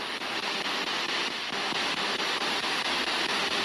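Radio static hiss from a spirit-box sweep radio scanning through FM stations, steady and fairly loud, with a faint rapid flicker as it steps from frequency to frequency.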